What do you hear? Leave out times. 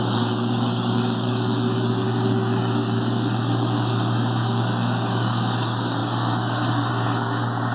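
Tigercat 720E wheeled feller buncher's diesel engine running steadily at working revs.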